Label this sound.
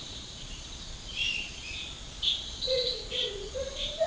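insects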